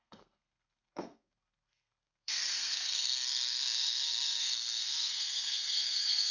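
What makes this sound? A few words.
metalworking tools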